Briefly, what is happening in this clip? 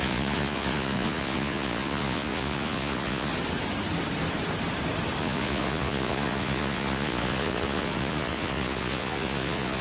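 Profile sanding machine running, its sanding wheels and strip-sanding heads spinning over moulded panels: a steady, even rushing noise with a low hum under it.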